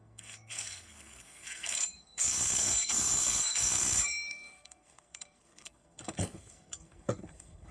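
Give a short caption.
Cordless half-inch impact wrench driving a 24 mm nut down onto a sawmill leveling foot's threaded rod.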